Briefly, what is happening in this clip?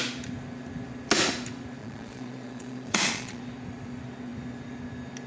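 Hand staple gun driving staples through leatherette upholstery into a chair seat.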